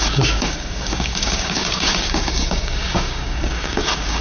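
Potting soil being pushed and scraped with a hand tool around the base of a cactus in a plastic planter: irregular small clicks, ticks and gritty scratches, busiest in the first couple of seconds.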